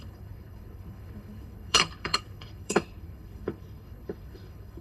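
Tableware clinking at a breakfast table: about six short, sharp clinks of cutlery, plates and glasses, the loudest about two seconds in, over a low steady hum.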